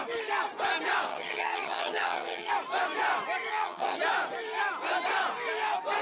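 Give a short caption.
A large crowd of men shouting and yelling together at close range, loud and continuous, with frequent sharp knocks mixed in among the voices.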